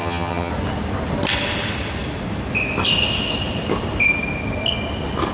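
Tennis rally on a hard court: sharp pops of racket strings striking the ball a few seconds apart, with short high squeaks of tennis shoes on the court surface in between.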